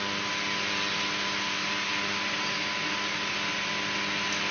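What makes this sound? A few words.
TIG welder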